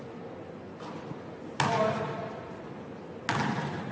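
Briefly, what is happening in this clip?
Basketball striking the gym floor and hoop during a shooting drill.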